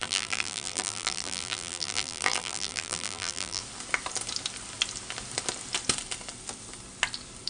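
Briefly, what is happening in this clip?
Coated pieces of game meat shallow-frying in oil in a frying pan: a dense crackling sizzle.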